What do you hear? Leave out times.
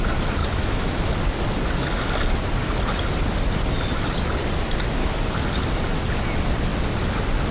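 Steady low rumble of outdoor background noise, with a few faint ticks and small splashes scattered through it.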